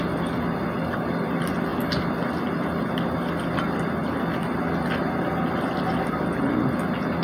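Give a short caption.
Sauce-covered fried chicken pulled apart by hand, giving faint wet squishes and a few small clicks over a steady background hum.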